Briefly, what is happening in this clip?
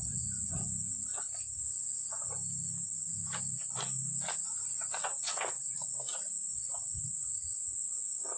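A steady, high-pitched drone of tropical insects, with many short, irregular clicks and knocks as loose oil palm fruit is gathered by hand.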